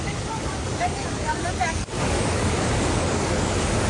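Steady rushing of a waterfall and its cascading mountain stream, with faint voices over it in the first half. About two seconds in, after a brief break, the water sounds louder and closer.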